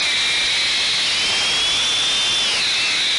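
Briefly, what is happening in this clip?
Ducted drone's electric motors and propellers whining at high pitch over a steady hiss, the pitch wandering up and down with throttle.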